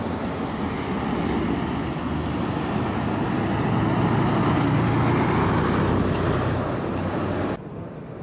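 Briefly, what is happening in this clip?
City street traffic: engines running low and vehicles driving past.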